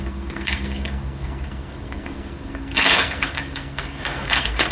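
Handling noise close to the microphone: a loud crackling rustle about three seconds in, then a run of small clicks and crackles and another rustle near the end, over faint room hum.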